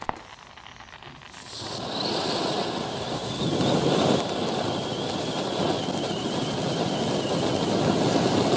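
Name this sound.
firework fountain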